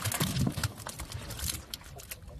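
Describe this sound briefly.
Fish sliding and slapping into a boat's fish box as a plastic crate is tipped out.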